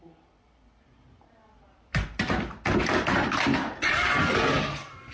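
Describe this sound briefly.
Two long-haired cats scuffling.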